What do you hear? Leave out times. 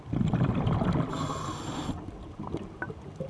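Scuba diver breathing through a regulator underwater.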